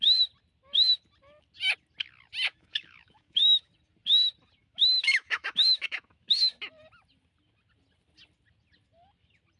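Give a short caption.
Grey francolin (teetar) giving its loud territorial call.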